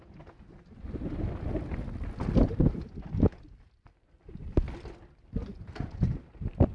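Wind buffeting the microphone over the rumble of a mountain bike riding down a rough dirt trail, with a few sharp knocks. There is a brief lull about three and a half seconds in.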